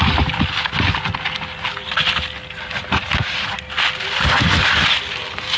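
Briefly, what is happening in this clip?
White packing paper crinkling and rustling as hands pull it out of a cardboard box, with cardboard flaps scraping and a few sharp knocks.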